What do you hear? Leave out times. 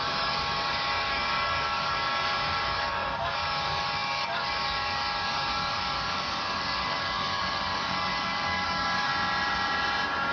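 Tiny onboard speaker of an N-scale Broadway Limited SD40-2 model locomotive sounding its diesel horn chord in several long blasts with short breaks between them, over the decoder's steady engine hum.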